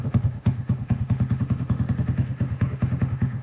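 Honda Grom's single-cylinder 125 cc engine idling steadily through an aftermarket IXIL dual-outlet slip-on exhaust, a rapid even train of exhaust pulses.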